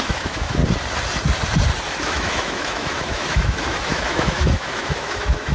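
Wind buffeting a phone microphone in uneven low gusts while skiing downhill, over a steady hiss of skis sliding on snow.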